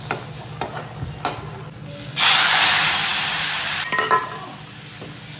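Food sizzling in hot oil in a steel kadai: a loud burst of sizzling starts suddenly about two seconds in and dies down over the next couple of seconds. A few sharp clinks of a metal ladle against the pan come between and after.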